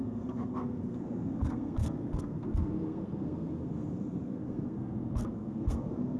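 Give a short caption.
Legend race car's Yamaha motorcycle engine running at a steady, slowly drifting pitch, broken by sharp knocks.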